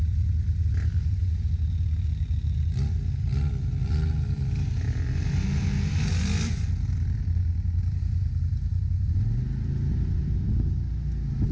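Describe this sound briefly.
Off-road engines: a side-by-side UTV engine running with a steady low drone.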